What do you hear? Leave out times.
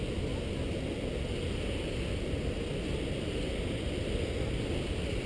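Steady, even rushing roar of Skógafoss, a high waterfall plunging onto its plunge pool.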